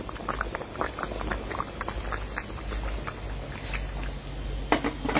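Pot of chicken cook-up rice bubbling on the boil, with many small, irregular pops.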